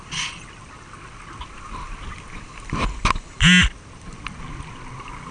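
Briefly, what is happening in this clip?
Scuba regulator breathing heard underwater.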